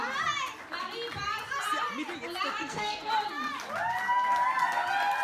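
Many children's voices chattering and calling out at once, with one long drawn-out call starting near the end.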